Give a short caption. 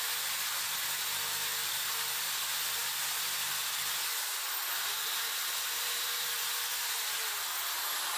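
Electric power tool running steadily with a dense, hissing whir.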